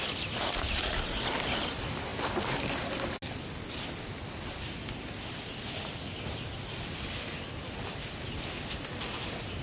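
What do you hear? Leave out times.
Steady high-pitched insect chorus, holding two even tones without a break, with a few short clicks or rustles nearer the microphone.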